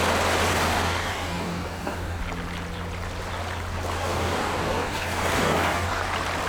芙蓉澳, Nangan Township - Small pier
Small beach, Small pier, Birds singing, Sound of the waves
Zoom H6+ Rode NT4
連江縣, 福建省, Mainland - Taiwan Border, 14 October 2014